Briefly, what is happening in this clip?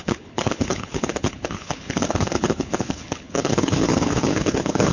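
Fireworks going off in quick succession: a rapid, continuous run of bangs and crackles from aerial bursts.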